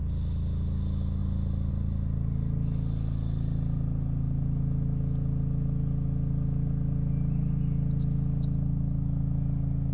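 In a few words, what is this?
drone music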